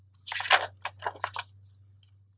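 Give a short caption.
Decorated paper pages of a ring-bound planner being turned by hand.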